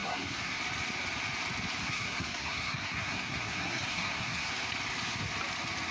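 A small engine running steadily, a constant mechanical drone with a rough low rumble.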